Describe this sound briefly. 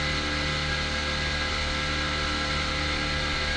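Speedboat engine running steadily at cruising speed, heard loud and close from aboard the boat, with a steady low hum and a regular pulsing throb.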